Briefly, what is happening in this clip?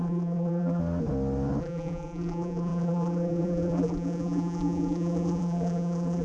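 KTM 890 parallel-twin engine of a racing sidecar outfit at race pace, heard onboard.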